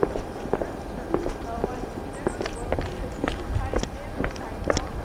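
Footsteps of two people walking down concrete outdoor steps, sharp short steps about every half second.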